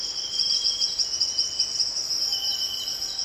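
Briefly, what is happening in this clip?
Outdoor insect chorus: a steady high-pitched trilling.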